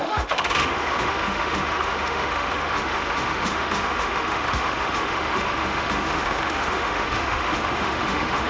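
Small motor of a miniature DIY toy tractor running steadily as it drives its front cone drill into sand: a constant hum with a steady whine, starting a moment in.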